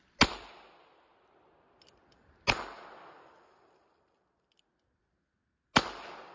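Three shots from a .22 LR revolver, about two and three seconds apart, each a sharp crack followed by an echo that dies away within about a second.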